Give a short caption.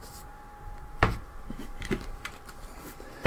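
Trading cards being handled by hand: a few light clicks and slides of card stock against card.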